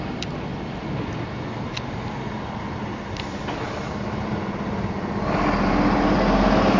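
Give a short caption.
A motor vehicle's engine and tyres passing along a snowy street.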